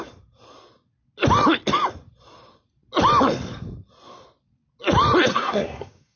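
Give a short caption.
A person coughing hard in four separate fits, most of them two coughs close together.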